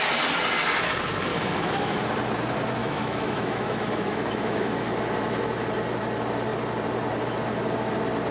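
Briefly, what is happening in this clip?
A few faint knocks.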